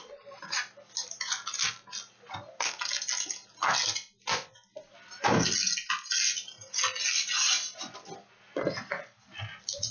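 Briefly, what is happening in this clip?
Trading-card packs and cards being handled: an irregular run of crinkles, snaps and taps.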